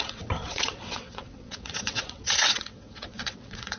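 Foam face pad being handled and pressed onto the plastic shell of DJI FPV goggles: soft scratchy rubbing and small clicks, with one louder scratchy rasp about two and a half seconds in.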